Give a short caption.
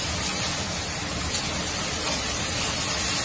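Beef steaks sizzling in a hot frying pan, a loud, steady hiss.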